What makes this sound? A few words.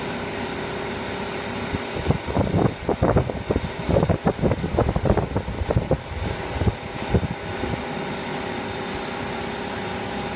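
spray booth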